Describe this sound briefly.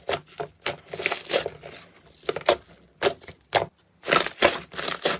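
Hands squeezing, kneading and pressing slime: rapid wet crackling, popping and squelching clicks as air pockets burst.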